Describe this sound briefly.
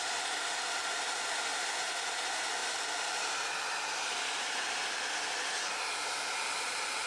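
Hot Tools hair dryer running steadily, a rush of air with a faint hum in it, its sound shifting a little a few times as it is moved over the canvas.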